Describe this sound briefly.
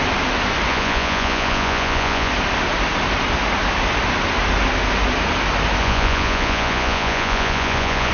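Heavy rain pouring down in a steady, unbroken hiss.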